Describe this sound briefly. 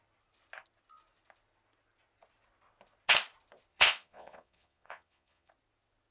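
Sharp, short snaps.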